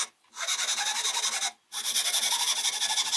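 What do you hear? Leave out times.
Hand tool rasping into a wooden knife-handle block held in a bench vise.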